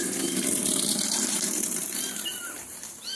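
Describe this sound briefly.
Soaked young kittens meowing over and over in short, high-pitched calls that rise and fall, in two runs.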